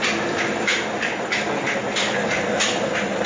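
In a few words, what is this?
grain mill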